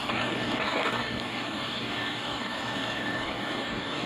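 Cellulose insulation blower running steadily, air and fibre rushing through the hose, with a thin steady high whine over it. A couple of brief louder rustles come in the first second or so.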